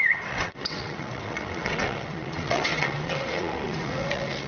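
Street ambience with a steady low traffic hum and a few faint knocks. A short high squeal rises and holds for about half a second at the very start, and the sound cuts off abruptly near the end.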